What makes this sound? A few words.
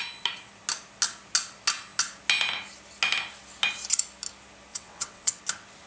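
hammer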